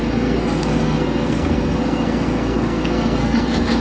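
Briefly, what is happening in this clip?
CMA Rapid Drill RD-32 CN CNC drilling line running with a steady machine hum.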